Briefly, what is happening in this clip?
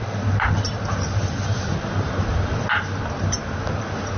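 Kitchen knife cutting a block of paneer into cubes on a wooden cutting board.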